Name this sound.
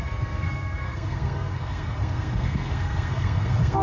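train horn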